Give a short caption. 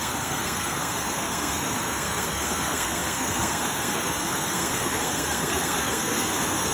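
Rain-swollen river in flood, its fast brown water rushing steadily and loudly over the rocks of the ford.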